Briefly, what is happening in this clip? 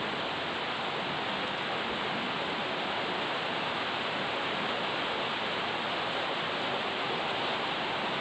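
Rain pouring down steadily onto garden plants and wet paving, an even, continuous hiss that neither builds nor eases.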